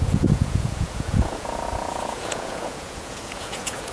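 Handling rumble on the camera microphone as fingers fumble a plastic plant label close to it: low irregular thumps for about the first second and a half, then quiet outdoor air with a short faint buzz about two seconds in.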